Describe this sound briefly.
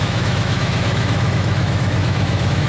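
Norfolk Southern diesel freight locomotives running with a steady low engine drone, growing slightly louder as the train approaches and passes close by.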